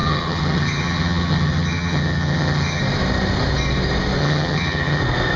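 Metra diesel locomotive passing close by, its engine running steadily and loudest in the first half, then bilevel passenger cars rolling past with wheels clicking over rail joints about once a second.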